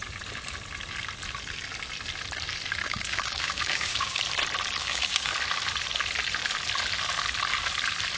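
Fish deep-frying in hot oil in a cast iron pot, a steady sizzling crackle that grows louder about three seconds in.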